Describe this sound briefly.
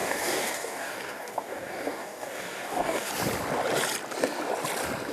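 Shallow river water splashing and sloshing irregularly as a hooked Atlantic salmon thrashes at the surface and is hand-lined in and tailed by a wading angler; fairly faint, with scattered small splashes.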